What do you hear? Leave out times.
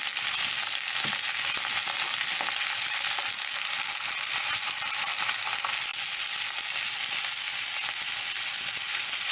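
Beef steaks and sliced shallots frying in a cast-iron skillet over a wood fire.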